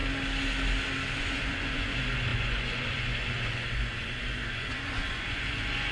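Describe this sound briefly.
Arctic Cat snowmobile with a Yamaha 1049cc three-cylinder four-stroke engine running down a trail at a steady pace.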